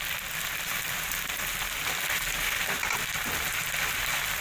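Pork, potatoes and peas sizzling in sauce in a hot metal wok, a steady hiss with fine crackling pops. A brief sharp knock stands out about three seconds in.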